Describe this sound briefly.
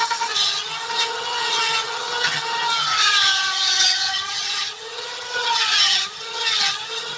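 Handheld electric rotary carving tool with a burr grinding into wood: a steady motor whine over a gritty grinding hiss.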